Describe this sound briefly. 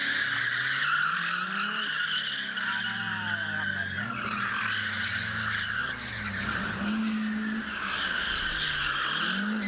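Chevrolet Omega Suprema station wagon with a naturally aspirated four-cylinder engine drifting: the engine revs up and falls back again and again while the rear tyres squeal without a break.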